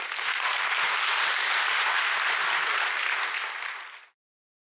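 Audience applauding, a dense patter of many hands clapping that cuts off suddenly about four seconds in.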